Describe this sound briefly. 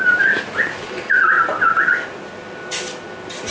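Staffordshire Bull Terrier puppy whining in high squeaky cries: two short rising yelps.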